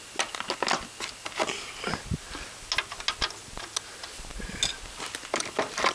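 Steel sockets clicking and clinking as a hand picks through a socket set for a larger socket. Scattered sharp, irregular metallic clicks, crowding together near the end.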